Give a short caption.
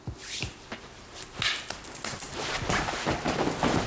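Handling and movement noise close to the microphone: scattered light taps and clicks.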